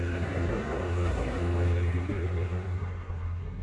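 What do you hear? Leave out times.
Street traffic, with a motor vehicle passing close by.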